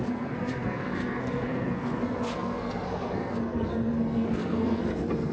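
Highway traffic: steady noise of vehicles going past, with one engine's hum growing louder about four seconds in.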